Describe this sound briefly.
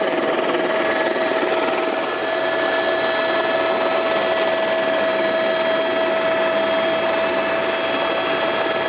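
Helicopter in flight heard from inside the cabin: steady engine and rotor noise with a constant high whine.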